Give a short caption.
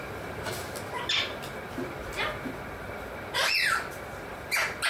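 Alexandrine parakeet giving short, bending squawks and chatter in four brief bouts, with many sharp clicks between them.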